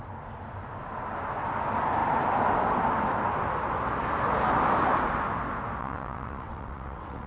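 Class 70 diesel-electric freight locomotive passing slowly directly below. Its running noise swells to a peak between about one and a half and four and a half seconds in, then fades as it draws away.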